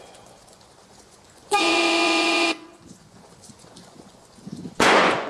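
A steady buzzer tone sounds for about a second as the timed-fire start signal. A little over two seconds later a single .45 ACP shot from a CZ-97 pistol cracks out and rings off the covered range.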